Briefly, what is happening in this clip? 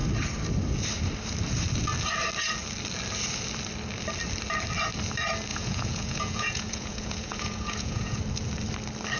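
Oil sizzling in a cast-iron skillet over a charcoal fire.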